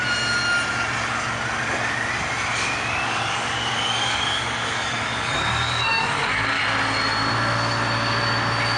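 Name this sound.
machine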